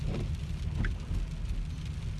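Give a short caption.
Steady low rumble of a car's engine and tyres on a wet road, heard from inside the cabin as it rolls slowly through traffic.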